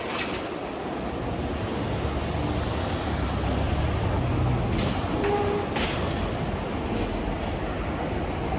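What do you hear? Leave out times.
Busy city-street ambience.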